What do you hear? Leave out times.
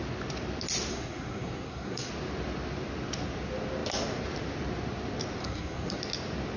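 LC fiber loopback connector being plugged into and out of an SFP transceiver's optical port. Its plastic latch gives a few short, sharp clicks as it snaps into position, which shows the connector is fully latched.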